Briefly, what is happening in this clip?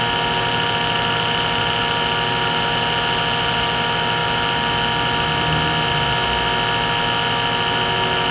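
Small electric vacuum pump sealed on a coffee dripper whirring steadily during a vacuum bloom, with a few clicks.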